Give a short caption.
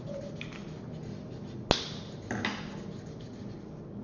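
Felt-tip markers rubbing and scratching on paper as two people colour in.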